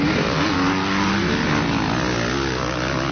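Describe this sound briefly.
Motocross bike engines racing around a dirt track, their pitch repeatedly rising and falling as riders rev through the turns and jumps.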